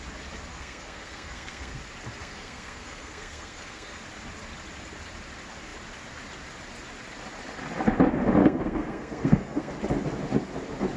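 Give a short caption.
Steady rain falling on pavement.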